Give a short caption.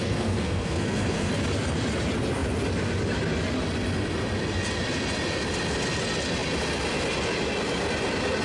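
Freight cars rolling past close by at steady speed: the continuous rumble of steel wheels on rail with the rhythmic clickety-clack of wheelsets crossing the rail joints.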